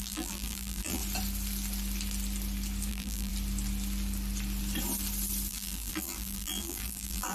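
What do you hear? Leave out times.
Soya chunks, potato, onion and green chillies sizzling in a kadai while a spatula stirs and scrapes them against the pan, giving a steady frying hiss broken by sharp scrapes and clicks.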